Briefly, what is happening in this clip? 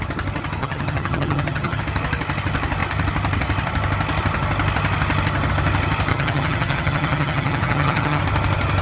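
Small crawler bulldozer's diesel engine running steadily under load with a rapid knocking beat as its blade pushes soil.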